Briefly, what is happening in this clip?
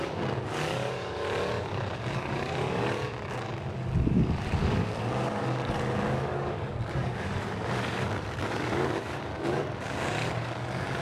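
Several demolition-derby pickup truck engines revving and racing, pitch rising and falling as they accelerate.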